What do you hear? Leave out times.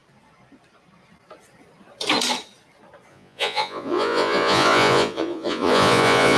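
Sewing machine stitching pieces of leather scrap together.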